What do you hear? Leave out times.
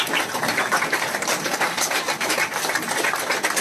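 Applause from a room full of students: many hands clapping in a dense, steady patter.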